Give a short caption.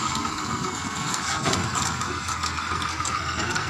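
Diesel engines of a hydraulic excavator and a tipper lorry running at a construction site.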